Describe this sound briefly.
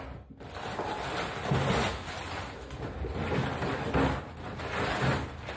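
A parcel being unpacked by hand: cardboard and plastic wrapping tearing, crinkling and rustling in uneven bursts.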